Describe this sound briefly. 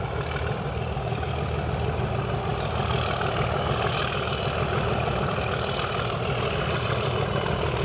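Heavy diesel locomotive engine running loudly.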